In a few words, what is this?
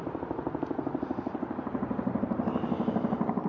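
helicopter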